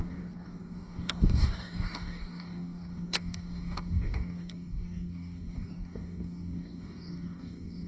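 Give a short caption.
Electric trolling motor humming steadily.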